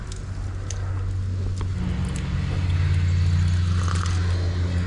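Steady low engine hum that swells slightly about one and a half seconds in, with a few faint small clicks.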